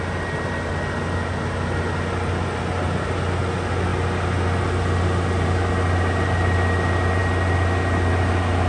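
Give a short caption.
Liebherr 974 Litronic crawler excavator's diesel engine running steadily while the machine moves onto the trailer: a deep, even hum that grows slightly louder through the stretch, with a faint high whine over it.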